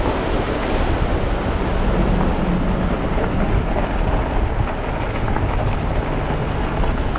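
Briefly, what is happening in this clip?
Wind rushing over the microphone of an e-bike rider at riding speed, with steady rolling noise from the bike's tyres.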